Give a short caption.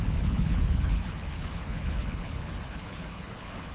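Steady heavy rain falling.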